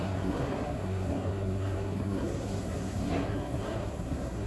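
Vintage R9 subway car running through a tunnel, heard from inside: a steady rumble of wheels on the rails with a low hum beneath it.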